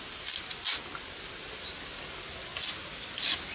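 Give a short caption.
Red onion being sliced against a curved knife blade by hand.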